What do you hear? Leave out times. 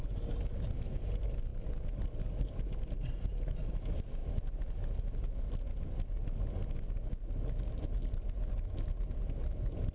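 Car engine and tyre noise heard from inside the cabin while driving on a snowy road: a steady low rumble.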